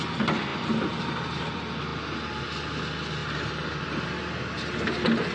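Crawler excavator's diesel engine running steadily, with a few short knocks, the loudest about five seconds in.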